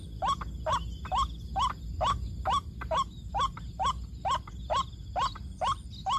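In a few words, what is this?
waterhen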